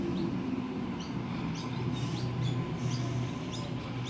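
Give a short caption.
Double-deck electric passenger train running along the platform with a steady low rumble of motors and wheels.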